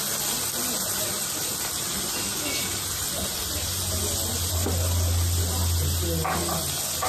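Slices of venison sizzling on a hot cast-iron griddle plate, a steady hiss. A low hum swells in the middle, and a few light clicks come near the end.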